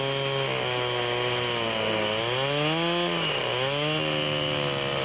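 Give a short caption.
Chainsaw running steadily, its pitch dropping and picking back up several times as the engine bogs under load while cutting.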